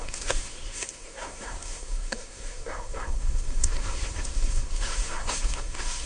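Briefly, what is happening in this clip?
A few short animal calls over a steady low rumble.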